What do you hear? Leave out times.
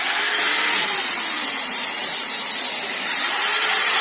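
Electric drill-driver running screws into the housing of a demolition hammer.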